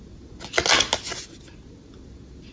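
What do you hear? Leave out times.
Basketball trading cards being handled.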